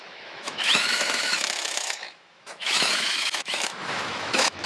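Cordless impact wrench running lug nuts onto a Jeep Wrangler's wheel: two runs of whirring, about a second each, with a short pause between them, then a few sharp clicks near the end.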